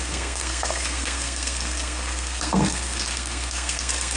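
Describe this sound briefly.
Panko-breaded asparagus spears frying in a pan of hot vegetable oil: a steady sizzle with many small crackling pops.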